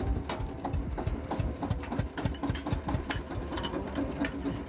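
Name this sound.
tractor engine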